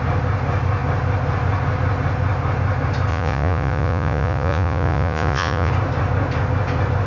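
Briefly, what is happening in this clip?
Soviet-built two-section diesel freight locomotive standing with its engine idling, a steady low drone.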